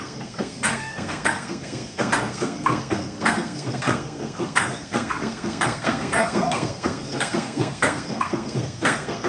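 Sharp, uneven clacks about twice a second over a steady low hum: the clatter of an elliptical trainer being pedalled and a table tennis ball being knocked about in a hard-floored room.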